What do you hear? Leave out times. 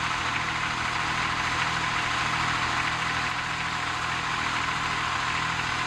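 Fordson Dexta tractor engine running steadily as it pulls a plough through the field.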